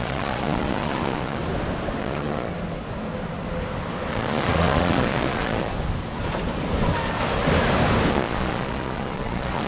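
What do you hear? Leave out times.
Small ocean waves breaking and washing up the sand.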